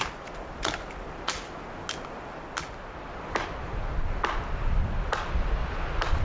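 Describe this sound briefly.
An axe chopping into a small fallen conifer trunk.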